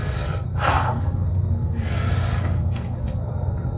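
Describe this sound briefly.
A man breathing hard between weightlifting sets.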